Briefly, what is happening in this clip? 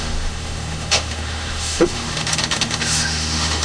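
Hands handling a metal exhaust vent pipe and its termination cap while a level is set on it.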